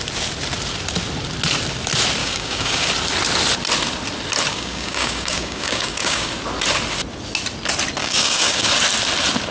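Machete chopping green saplings: a series of sharp chops, roughly one every half second to a second, with leaves and branches rustling between them.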